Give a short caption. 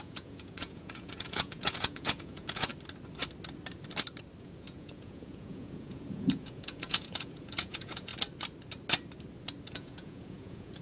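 Brass spike of a metal cube maze puzzle clicking and rattling against the maze walls as it is worked through the maze.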